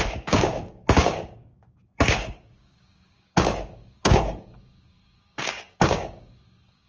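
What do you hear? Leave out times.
Beretta 92 FS 9mm pistol fired shot after shot, about two dozen sharp reports each ringing briefly off the walls of an indoor range.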